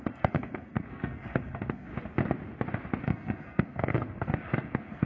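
Fireworks display: aerial shells bursting in a dense, continuous string of sharp bangs and cracks, several a second.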